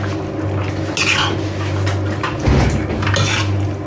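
Metal spoon stirring thick vegetable pakora batter in a ceramic bowl, knocking and clinking against the bowl three times: about a second in, near three seconds with a duller knock, and once more just after.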